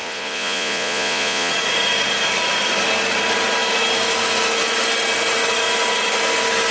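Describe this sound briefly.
Giben combination woodworking machine (planer-thicknesser) running steadily, a constant hum with a whine of several fixed tones over a rushing noise.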